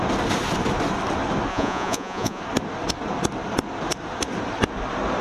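A small hand stone knocking on a flat river rock as it pounds spices into a paste: about nine sharp strikes, roughly three a second, starting about one and a half seconds in. Under it runs the steady rush of flowing river water.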